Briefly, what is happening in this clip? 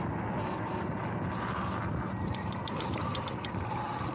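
Sur-Ron X electric dirt bike's motor whining under way, over wind and tyre noise.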